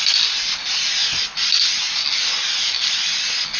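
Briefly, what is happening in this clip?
Aerosol spray paint can hissing as red paint is sprayed onto an engine block.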